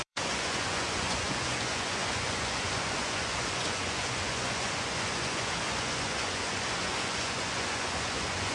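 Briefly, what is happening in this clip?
Steady hissing background noise.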